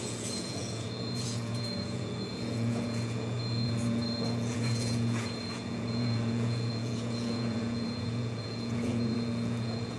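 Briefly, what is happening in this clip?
Steady low hum of workshop machinery, swelling and easing unevenly, with a thin high whine over it. A few sharp clicks and scrapes break in as a rubber mat is cut and handled by hand.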